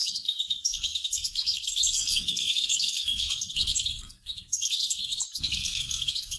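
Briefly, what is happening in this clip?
A mixed flock of European goldfinches, males and females, calling and twittering in chorus.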